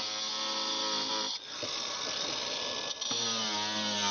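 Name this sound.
angle grinder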